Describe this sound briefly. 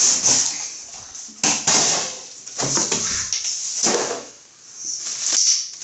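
Packaging rustling and crinkling in irregular surges as the next cookware piece is handled and unwrapped, with a few light clicks and knocks.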